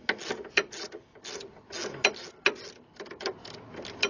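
16 mm ratcheting spanner clicking over its pawl as it is swung back and forth, unscrewing the nut of a stabiliser-bar drop link. The quick clicks come about four or five a second, often in pairs.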